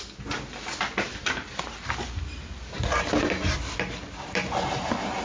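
Handling noises: a brief rustle right at the start, then scattered light clicks and rubbing as the opened plastic fan base and its parts are handled, with a few sharper clicks a little past the middle.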